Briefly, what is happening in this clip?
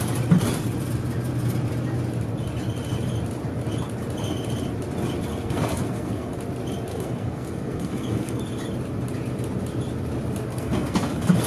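Bus engine running and road noise heard from inside the cabin of a route bus on the move.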